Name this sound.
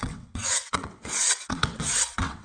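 foam cutting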